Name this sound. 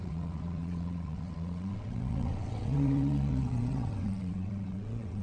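engine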